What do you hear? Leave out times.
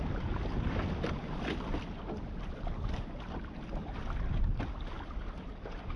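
Wind buffeting the microphone over choppy sea, with water slapping and splashing against a fishing kayak's hull, in rough conditions.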